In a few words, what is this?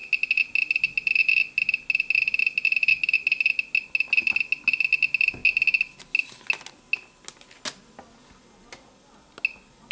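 Geiger counter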